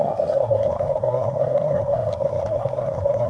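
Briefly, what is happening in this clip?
Huina 1:12-scale RC excavator driving on its tracks: a steady electric motor and gearbox whine, with a lower hum that shifts as the tracks work.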